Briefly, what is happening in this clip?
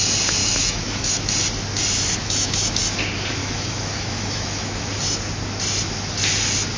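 Airbrush spraying in many short bursts of hiss.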